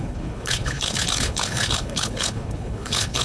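Press photographers' DSLR camera shutters firing in rapid bursts, many overlapping clicks starting about half a second in, over a low room rumble.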